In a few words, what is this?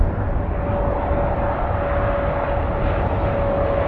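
jet airliner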